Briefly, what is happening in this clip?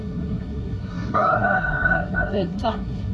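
A young girl's voice.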